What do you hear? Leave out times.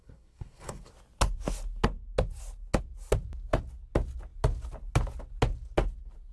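Plastic floor scuff plate trim being knocked and pressed down by hand onto the truck's door sill, a quick run of sharp knocks and thumps as its clips seat. There are two such runs.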